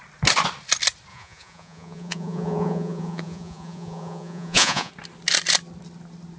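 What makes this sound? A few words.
shotgun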